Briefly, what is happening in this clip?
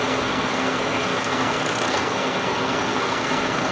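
Manual milling machine running.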